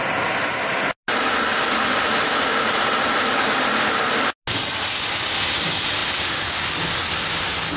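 Loud hissing of steam locomotives blowing off steam through their open cylinder drain cocks, in three stretches broken by two brief dropouts, about one and a half and nearly four and a half seconds in.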